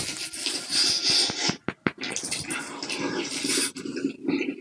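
A person eating noisily: irregular wet chewing, smacking and slurping, with a brief pause about two seconds in.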